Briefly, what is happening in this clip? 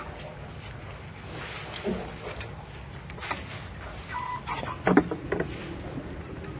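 Scattered short animal calls and small clicks over a steady low hum.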